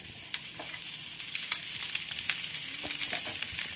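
Marinated, already-boiled chicken pieces sizzling in a little oil in a non-stick pan: a steady high hiss with scattered crackling pops.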